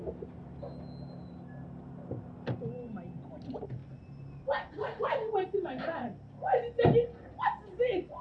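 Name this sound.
car door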